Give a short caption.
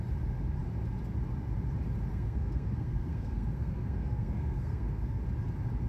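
Airliner cabin noise on descent: the steady low rumble of the Boeing jet's engines and the airflow over the fuselage, heard from a window seat inside the cabin, with a faint steady high whine.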